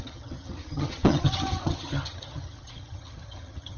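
Husky/Lab puppy and tabby cat scuffling on a tiled floor: paws and claws clattering and knocking, busiest about a second in, with a short pitched animal cry in the middle of it.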